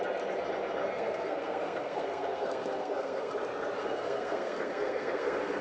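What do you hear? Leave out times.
An O gauge model freight train led by an MTH Alco RS-3 diesel locomotive running along three-rail track: the steady whir of the motor and the clatter of wheels over the rails.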